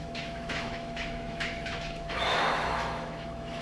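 A woman's heavy exhale, a sigh of about a second close to the microphone, about halfway through, after a few faint breaths and mouth clicks.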